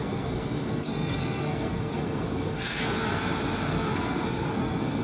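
Kintetsu 1233-series electric train standing at the platform, its equipment humming steadily over a low station rumble. Two short high beeps sound about a second in. About three seconds in comes a brief, loud hiss of released compressed air.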